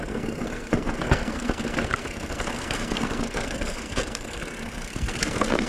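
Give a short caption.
Mountain bike being ridden over rough trail: a continuous noise of tyres and bike with frequent knocks from the wheels hitting rocks and bumps.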